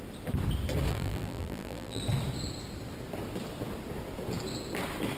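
Futsal ball being kicked and bouncing on an indoor court: a few dull, echoing thuds. Between them come short, high squeaks of players' shoes on the floor.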